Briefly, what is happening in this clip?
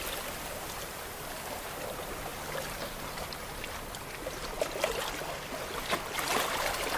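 Small waves washing in and running back on a shore, rising and falling in a loose rhythm.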